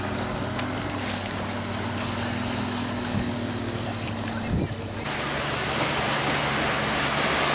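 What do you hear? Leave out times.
Boat engine running steadily under way, over the rushing wash of the wake and wind on the microphone.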